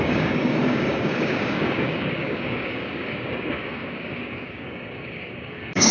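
London Underground 1996 Stock Jubilee line train pulling out of an open-air platform, its running noise fading steadily as it draws away. About six seconds in, the sound cuts abruptly to a louder rumble on a deep-level tube platform as another train approaches in the tunnel.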